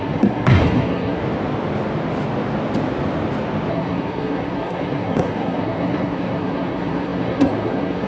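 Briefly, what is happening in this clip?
Medicine ball slapping into the hands as it is pushed up and caught in form-shooting reps.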